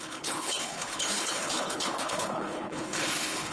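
Coin pusher machine: a run of sharp metallic clicks and clinks from coins and the pusher mechanism, then from about three seconds in a dense, continuous clatter of coins spilling and sliding as the push drops coins off the front.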